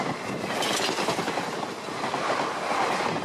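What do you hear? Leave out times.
WAM-4 electric locomotive and its passenger coaches passing at speed.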